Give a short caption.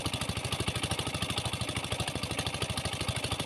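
Pump engines of a tin-mining rig running steadily at constant speed, with high-pressure water jets hissing from the hoses as they blast the sandy pit walls.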